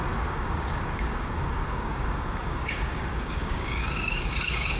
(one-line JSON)
{"title": "Brighton, MI raccoons, Winans Lake", "date": "2010-07-18 02:10:00", "description": "World Listening Day 7/18/10, 2:10 AM. Winans Lake, Brighton MI. Raccoons, Green Frogs, Air Conditioners, Traffic.", "latitude": "42.47", "longitude": "-83.83", "altitude": "266", "timezone": "America/Detroit"}